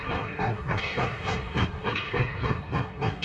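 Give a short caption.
Steam locomotive running.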